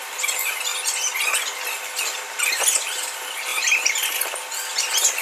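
Mechanical rodeo bull in motion: a steady hum under many short, high squeals and a few clicks.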